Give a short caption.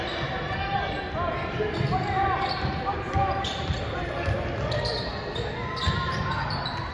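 Basketball bouncing on a hardwood gym court during play, amid voices of players, coaches and spectators echoing in a large gym.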